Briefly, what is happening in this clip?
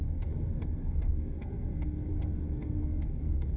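Steady in-cabin road and engine noise of a car driving at low city speed.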